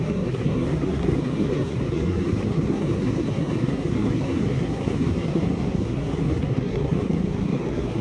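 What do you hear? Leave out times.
A Boeing B-17 Flying Fortress's four Wright R-1820 Cyclone radial engines running together, their propellers turning, with a loud, steady drone.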